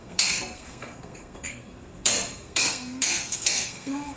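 Hammering during installation work on a kitchen stove: about five sharp, ringing blows at uneven intervals, one near the start and four close together in the second half.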